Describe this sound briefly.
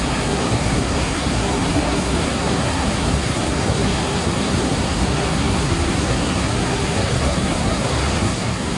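Loud, steady rush of a large waterfall, a great volume of glacial river water pouring over rock ledges into a canyon.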